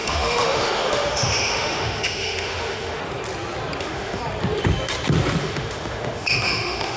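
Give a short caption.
Badminton play in a large, echoing indoor hall: scattered sharp racket hits on shuttlecocks and short squeaks of court shoes on the floor.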